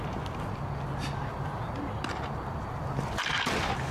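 Baseball bat striking a pitched ball in a batting cage: two sharp cracks close together about three seconds in, with a fainter click or two earlier.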